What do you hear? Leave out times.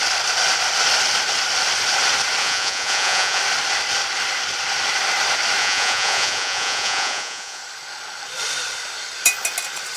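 Motorcycle engine running at road speed, with wind rushing over a helmet-mounted camera.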